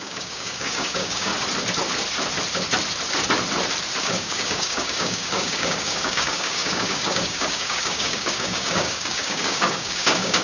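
Graphite pencil scratching on paper in short, irregular strokes while sketching.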